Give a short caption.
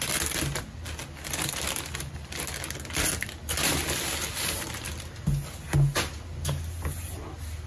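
Parcels being opened by hand: a plastic mailer crinkling and rustling with scattered taps.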